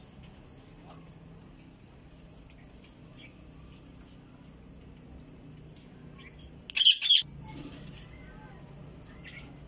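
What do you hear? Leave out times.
Indian ringneck parrot giving two bursts of high-pitched, rapidly repeated screeches.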